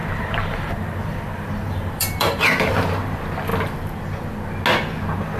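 Metal spatula knocking and scraping against a metal cooking pan while stirring a pan of curry: a couple of sharp clinks just after two seconds in, and one louder clink near five seconds in.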